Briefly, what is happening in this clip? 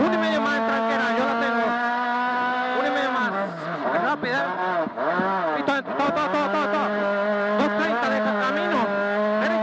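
Rally car engine heard from inside the cabin while driven hard on a gravel stage. It is held at steady high revs for long stretches, and the revs drop and climb again several times as the driver lifts and changes gear for corners.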